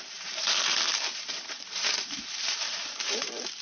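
Plastic bubble wrap crinkling and rustling as it is handled and pulled open around a model airplane wing, with a few sharp crackles near the end.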